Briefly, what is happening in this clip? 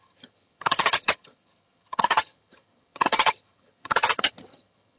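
Hammer driving roofing-felt nails into a wooden board, steel striking nail heads in quick runs of several taps.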